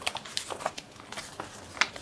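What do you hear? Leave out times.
Packing wrap and a cardboard box being handled during unboxing: scattered rustles and clicks.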